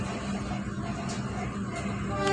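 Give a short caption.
The steady rumble of a moving passenger train, heard from inside the coach.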